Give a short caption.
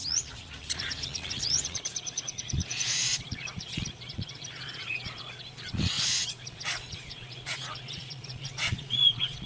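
Asian pied starlings calling.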